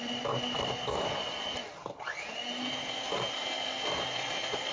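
Electric hand mixer running with its wire beaters in a bowl of margarine and milk: a steady high motor whine with a few knocks in the first second or so. The motor cuts out briefly about two seconds in, then starts again, its pitch rising as it comes back up to speed.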